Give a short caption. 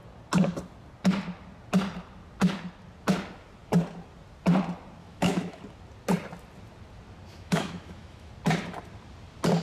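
Golf iron repeatedly striking the top of a subwoofer cabinet, smashing it open.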